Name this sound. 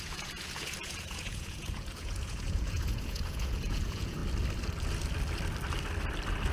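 outboard motor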